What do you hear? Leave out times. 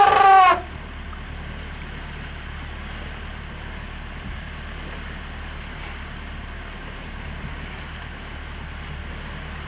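Steady rush of wind and sea noise on a sailing yacht's deck, under way in rough water. It opens louder.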